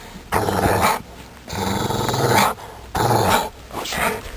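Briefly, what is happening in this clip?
Rottweiler growling in play over a soccer ball held in its mouth.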